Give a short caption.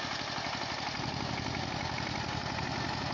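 Single-cylinder diesel engine of a two-wheel power tiller running steadily under load as it ploughs through waterlogged paddy mud.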